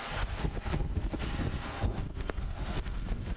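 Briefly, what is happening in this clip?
Shop vacuum running with a steady whine, its nozzle worked over a scaled evaporative cooler pad to pull off loosened mineral deposits.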